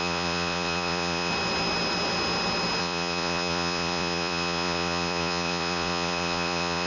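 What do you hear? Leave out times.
Steady machine hum with a thin, constant high whine from the running CNC lathe's equipment while the spindle is stopped.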